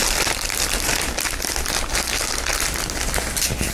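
Clear plastic bags crinkling and rustling in irregular bursts as they are handled.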